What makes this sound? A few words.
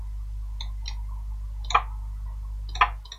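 mouse and keyboard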